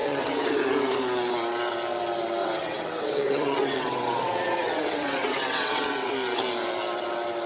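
MotoGP racing motorcycles passing at speed one after another. Their high engine notes fall in pitch several times as each bike goes by and backs off.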